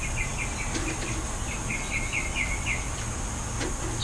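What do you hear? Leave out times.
Small birds chirping and trilling over a steady low rumble of outdoor background noise.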